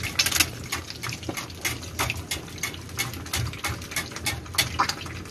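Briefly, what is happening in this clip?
Food frying in a pan of hot oil, with continuous sizzling and irregular crackling pops, and a metal spatula scraping and tapping the pan now and then.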